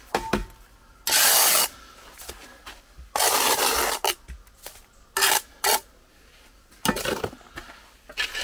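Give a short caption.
Steel bricklaying trowel scraping and tapping against concrete blocks and mortar.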